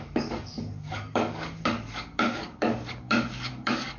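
Metal putty knife scraping across a wooden tabletop as it presses wood filler into the joint gaps, in short strokes about twice a second.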